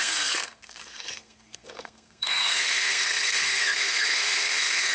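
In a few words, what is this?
drill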